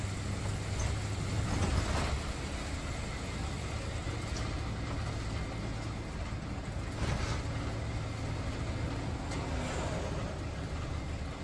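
Blue Bird Wanderlodge motorhome under way, heard from inside the cab: a steady low engine drone with road noise, and a couple of brief knocks or rattles about one and a half and six and a half seconds in.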